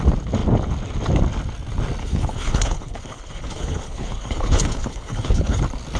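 Scott Spark 120 mm full-suspension mountain bike descending a rocky, loose trail: tyres rolling over stones, with frequent knocks and rattles from the bike as it hits rocks. Wind buffets the microphone.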